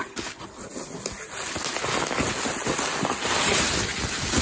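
Bubble wrap crinkling and rustling with many small crackles as a bubble-wrapped package is lifted out of a cardboard box, getting louder about one and a half seconds in.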